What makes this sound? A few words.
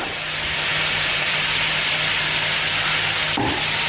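knife chopping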